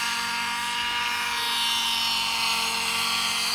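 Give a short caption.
Radio-controlled model helicopter flying, its small two-stroke glow engine running at steady speed with a high whine and rotor noise. The pitch drifts up and down as it moves back and forth.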